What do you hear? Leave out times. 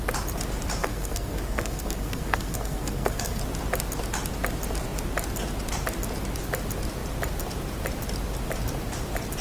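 Meccano model Stirling engine running, its mechanism making a quick, uneven run of light clicks and ticks.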